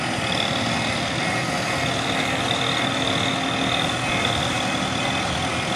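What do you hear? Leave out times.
Diesel engines of backhoe loaders and tractors running steadily, with a high whine that comes and goes and a few sharp knocks.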